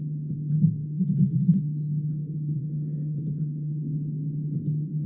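A few faint computer keyboard and mouse clicks over a steady low electrical hum.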